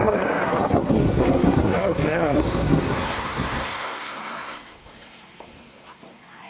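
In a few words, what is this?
skiing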